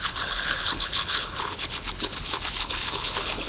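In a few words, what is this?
toothbrush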